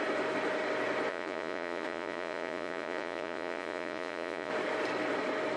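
Lodge & Shipley engine lathe running with its spindle turning: a steady gear-driven whir and clatter from the geared headstock, with a constant tone running through it.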